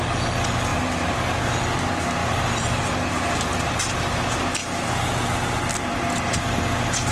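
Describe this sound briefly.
Flash-butt rail welding truck running steadily beside the track, a constant low engine hum.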